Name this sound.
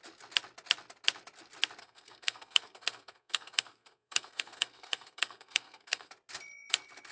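computer mouse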